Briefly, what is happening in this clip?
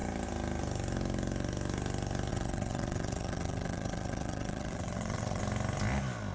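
Wright GS2016 gas-powered reciprocating saw's 65 cc two-stroke engine running steadily.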